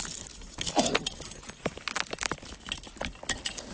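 A metal blade prodding and scraping in the dirt of a paca burrow: a run of irregular sharp clicks and scrapes, a little louder about a second in.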